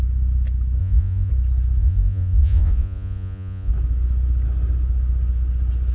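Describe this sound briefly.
A car's engine running at low speed while it reverses a boat trailer down a concrete slipway.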